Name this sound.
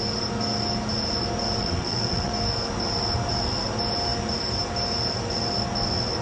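ambient noise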